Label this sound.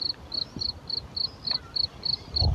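cricket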